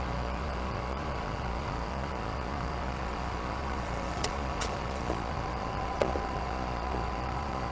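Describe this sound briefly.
A steady background hum.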